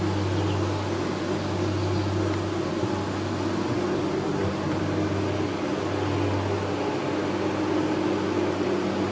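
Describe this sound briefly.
Steady low mechanical hum.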